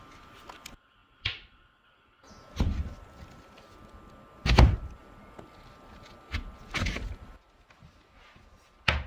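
A series of about five separate knocks and thuds a second or two apart, the loudest about halfway through, like objects or doors being set down or shut.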